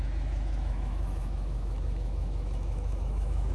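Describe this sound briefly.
A motor vehicle running steadily with a low, even rumble.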